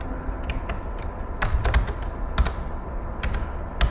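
Typing on a computer keyboard: short, irregular runs of keystrokes as a password is typed in.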